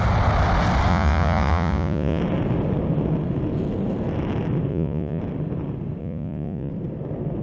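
Jet roar of a B-1B Lancer's four afterburning General Electric F101 turbofans at takeoff: a steady rushing noise that dulls about two seconds in and slowly fades as the bomber climbs away.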